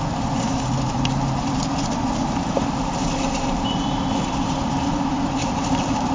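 Roborovski dwarf hamsters scurrying through wood-shaving bedding and scrabbling up a plastic hideout: faint light rustles and scratches over a steady background hum.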